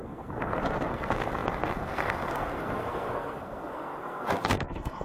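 Rushing water and wind buffeting the microphone of a camera riding down a waterslide, a steady loud rush that builds about half a second in, with a cluster of loud thumps near the end.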